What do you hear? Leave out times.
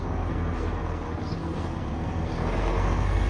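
Mitsubishi Pajero Sport SUV driving past close by.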